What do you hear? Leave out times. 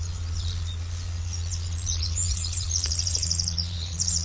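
Birds chirping.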